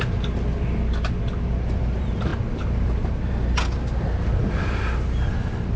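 Sportfishing boat's engine running with a steady low drone, with a few sharp clicks and knocks scattered over it.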